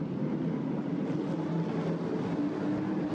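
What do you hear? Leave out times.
A pack of figure-8 race cars running together on the track. It is a loud, steady engine sound made of several engine notes that waver up and down as the cars lift and accelerate.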